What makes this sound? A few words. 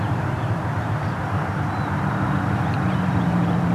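engine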